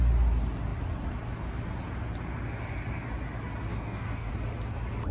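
Road traffic noise: a low rumble that fades within the first second, then a steady hiss of street traffic.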